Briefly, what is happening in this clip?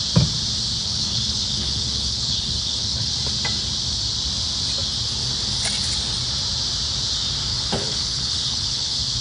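Steady high chirring of crickets, with a handful of short clicks and knocks from handling the oil bottle and funnel over the engine bay.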